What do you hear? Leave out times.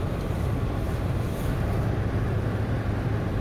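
Steady low rumble inside a car driving on a snow-covered road, the engine, tyres and wind on the body blending into one even noise.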